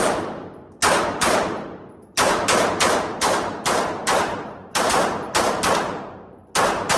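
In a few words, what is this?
pistol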